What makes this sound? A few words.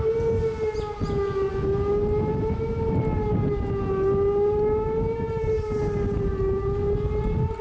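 tornado siren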